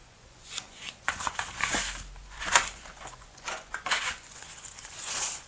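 Plastic wrapping crinkling and rustling in the hands, with sharp clicks, starting about half a second in; the loudest click comes about two and a half seconds in.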